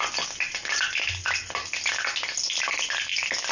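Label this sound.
frying spices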